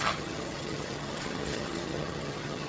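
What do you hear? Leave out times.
Apple, sausage and bread-cube stuffing sizzling in a cast iron skillet as it is stirred, with a steady frying hiss and the utensil clicking against the pan now and then.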